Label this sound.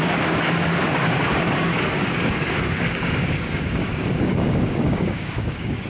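steam locomotive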